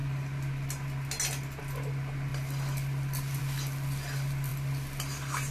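A metal spatula scraping and clinking against a metal kadhai as a dry stuffing of onion, crushed peanuts and gram flour is stirred and roasted. The scrapes come irregularly, with a sharper clink about one and a half seconds in, over a steady low hum.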